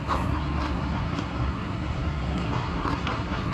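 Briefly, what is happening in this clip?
Tennis rally on a hard court: sharp, short pops of racket strings striking the ball and the ball bouncing.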